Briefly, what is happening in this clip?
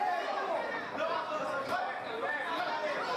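Crowd of fight spectators shouting and chattering, many voices overlapping in a large hall.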